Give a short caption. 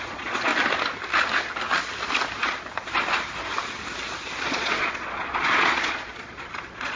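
Sheets of newsprint rustling and crinkling as they are pressed onto and peeled off an inked polymer printing plate to blot up solvent-loosened ink.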